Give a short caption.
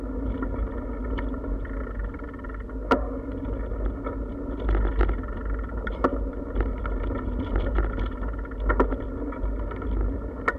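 Bicycle rolling over brick paving, heard from a camera mounted on the bike: a steady rattling rumble with wind buffeting the microphone.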